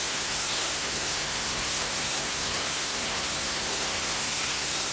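Steady hiss of the recording's own background noise, even throughout, with no other sound.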